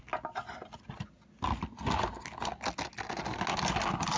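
Small model-kit engine parts being handled and set down on a carpeted surface: irregular light clicks and knocks, then denser rustling and scraping with clicks from about halfway through.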